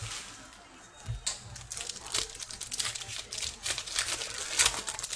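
Foil trading-card pack wrapper crinkling and tearing as it is ripped open by hand, in irregular sharp crackles that are loudest about a second and a half and four and a half seconds in.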